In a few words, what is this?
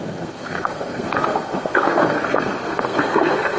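water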